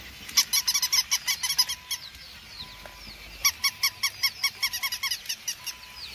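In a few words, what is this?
waterfowl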